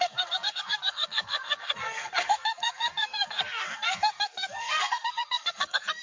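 Laughter in quick repeated bursts, several a second, going on without a break.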